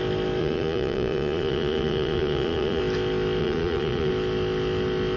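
Handheld percussion massage gun running at a steady speed, a constant buzzing hum, with its head pressed against a Moluccan cockatoo's beak.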